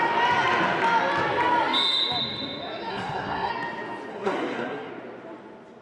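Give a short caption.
Players and spectators calling out in a reverberant gym.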